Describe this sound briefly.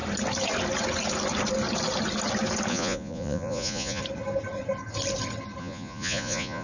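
Water sloshing and pouring as raw rice is washed by hand in a steel pot, in a few short spells, with a faint steady hum underneath.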